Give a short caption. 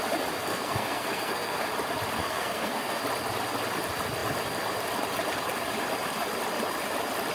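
Shallow river rushing over rocks in a riffle: a steady, even wash of flowing water.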